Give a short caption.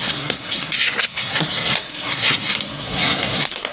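Irregular clicks, knocks and rattles of a plastic peanut butter tub being handled on a kitchen counter, over a faint steady hum.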